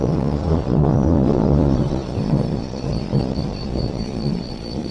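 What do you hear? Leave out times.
Crickets chirping steadily in a quiet night ambience.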